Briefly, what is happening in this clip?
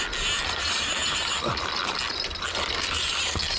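Fishing reel ratcheting in rapid clicks as line is worked against a hooked fish or a snag, swelling in several spells.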